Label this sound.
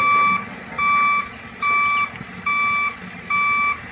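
reversing alarm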